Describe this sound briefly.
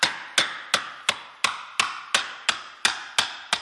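Hammer striking a hard oak board held against an aluminum wing-rib blank clamped between wooden forms, knocking the flange over gradually rather than all at once.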